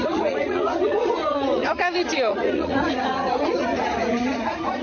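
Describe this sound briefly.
Several women's voices talking over one another at once: overlapping chatter.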